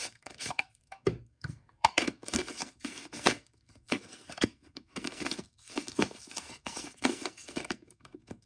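Hard plastic clicking and scraping, in an irregular run of short sharp sounds, as the clear plastic globe of a Carat-bong lightstick is twisted and worked against its base.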